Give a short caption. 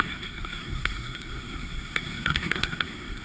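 Skis sliding over packed snow: a scraping hiss with scattered sharp clacks.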